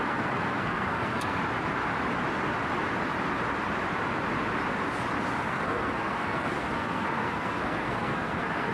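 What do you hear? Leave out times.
Steady roar of road traffic, a continuous even rushing with no engine note standing out.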